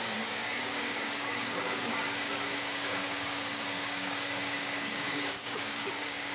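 Steady rushing noise of a running motor-driven appliance, with a steady low hum under it and a brief sharp scrape a little over four and a half seconds in.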